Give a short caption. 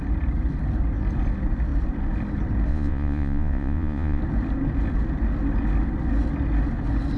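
Steady wind rush and rumble on the microphone of a bike-mounted camera while riding along a paved street.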